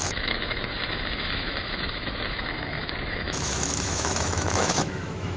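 Stick arc welding on steel: the electrode's arc crackles steadily as the weld is laid, with a louder spike about four and a half seconds in.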